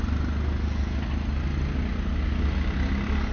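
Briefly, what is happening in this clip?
A steady low engine rumble that holds at an even level throughout.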